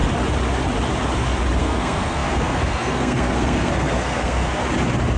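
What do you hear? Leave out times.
Steady rushing noise of wind buffeting a phone microphone and water rushing past a pontoon boat under way, with a faint low motor hum beneath.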